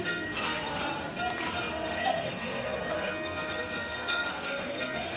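Temple bells ringing continuously through the aarti, a steady metallic ringing, with a crowd's voices wavering underneath.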